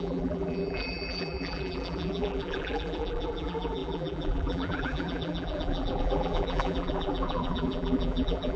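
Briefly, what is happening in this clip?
Outdoor ambience of birds chirping and calling over a steady low rumble.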